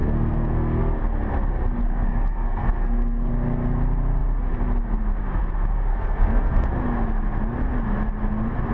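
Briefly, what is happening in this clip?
2000 Corvette C5's LS1 V8 through a Corsa cat-back exhaust, heard from inside the cabin while driving. The engine note rises and falls with the throttle as it pulls and cruises.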